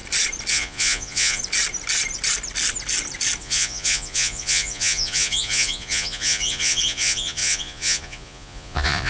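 Hand ratchet wrench clicking steadily, about four clicks a second, as a fairing bolt is backed out; the clicking stops about seven and a half seconds in, and a single short knock follows about a second later.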